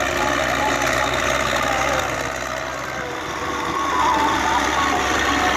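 Belarus 510 tractor's diesel engine running steadily under load as it drags a rear tillage implement through deep, flooded mud. The sound dips about halfway through and picks up again about a second later.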